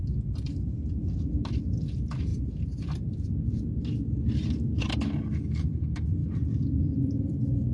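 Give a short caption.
Clear plastic fork scraping and clicking against a bowl of macaroni and cheese, with chewing, in many short irregular clicks over a steady low hum.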